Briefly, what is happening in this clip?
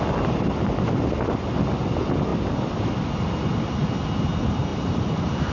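Steady engine, tyre and wind noise heard from inside a moving vehicle's cab at highway speed.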